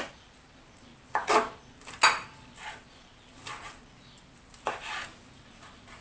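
Kitchen knife chopping cooked prawns on a wooden cutting board: an uneven string of light knocks as the blade strikes the board, the sharpest right at the start, the rest spread over about six seconds.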